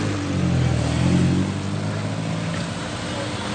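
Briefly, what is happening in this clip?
Car engine being revved over a steady idle.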